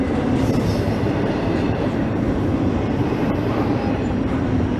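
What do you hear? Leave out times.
Double-stack intermodal well cars rolling past: a steady, heavy rumble of steel wheels on rail, with scattered sharp clicks as the wheels cross rail joints and a few faint, brief high-pitched wheel squeals.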